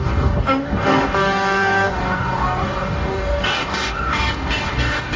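Air horns of several Mack concrete mixer trucks sounding together in long overlapping blasts, with truck engines running underneath.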